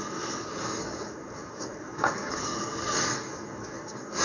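Fingers rubbing masking tape down tight onto a fiberglass body tube: a soft rubbing, with one sharp click about halfway through and a louder rubbing hiss near the end.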